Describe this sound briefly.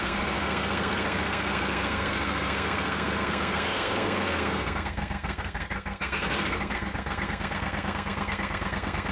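Triumph America's parallel-twin engine running loud just after starting, revved a few times, through exhaust silencers newly fitted with baffles and wadding. It sounds a bit deeper but hardly any quieter.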